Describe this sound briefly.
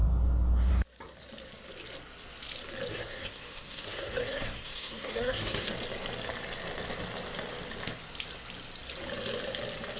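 Water running steadily from a tap into a sink.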